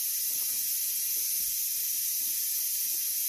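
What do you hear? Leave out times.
Compressed air hissing steadily from an air compressor hose into a flat manure spreader tire while trying to seat its bead.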